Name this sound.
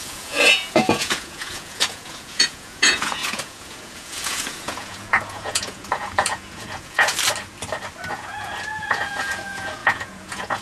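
cookware and grinding stone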